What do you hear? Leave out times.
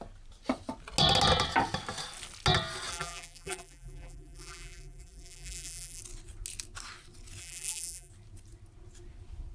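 Intermittent rustling and handling noises of hand food preparation.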